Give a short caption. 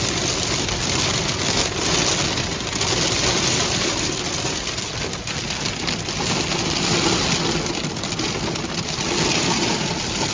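Heavy rain and hail pelting a car's roof and windshield, heard from inside the cabin as a dense, steady patter of small hits, with the car's road and engine noise underneath.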